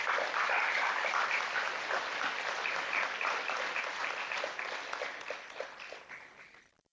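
Audience applauding, loudest about half a second in and slowly tapering off, then stopping abruptly about six and a half seconds in.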